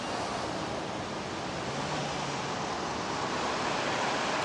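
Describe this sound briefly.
Road traffic of heavy articulated trucks and cars passing through a junction, engines and tyres making a steady din.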